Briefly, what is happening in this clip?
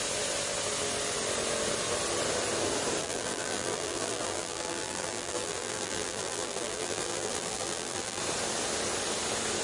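Ozito abrasive cut-off saw (drop saw) running and grinding through metal, a steady motor whine under a harsh grinding hiss.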